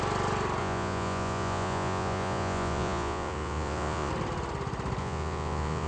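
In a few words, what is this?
lawn mower engine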